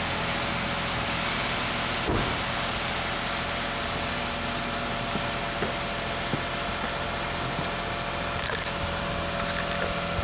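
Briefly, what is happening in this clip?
Toyota Highlander engine idling while burning Sea Foam through the exhaust, under a steady hiss, with scattered clicks and knocks and a few louder thumps.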